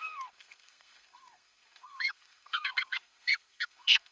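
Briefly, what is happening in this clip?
Brant goslings calling from inside their eggs, heard close up.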